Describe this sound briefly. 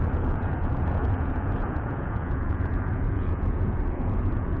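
Steady, loud noise of a moving road vehicle: engine and road noise with a strong low rumble.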